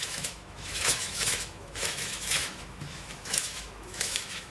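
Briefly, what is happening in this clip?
Wooden spoon beating and scraping margarine and sugar in a plastic mixing bowl, a fast, irregular run of knocks and rubs: creaming the fat and sugar for a cake batter.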